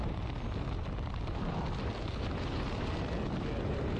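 Wind buffeting the camera microphone during a tandem parachute descent under an open canopy: a loud, steady, deep rushing noise with no breaks.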